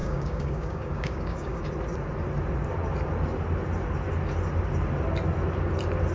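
A steady low room hum, with a few faint soft clicks of someone chewing a mouthful of noodles.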